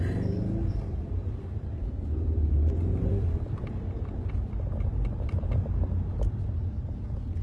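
Steady low rumble of a moving car heard inside the cabin, with indistinct voices over it.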